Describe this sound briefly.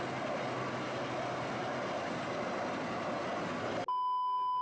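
A container freight train hauled by a KAI locomotive passes over a level crossing with a steady, loud rushing rumble of wheels on rail.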